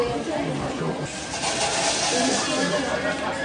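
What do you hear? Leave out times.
Indistinct chatter of several people in a busy indoor shop.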